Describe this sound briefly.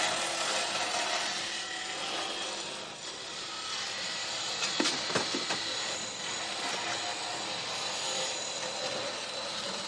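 Metal-workshop din.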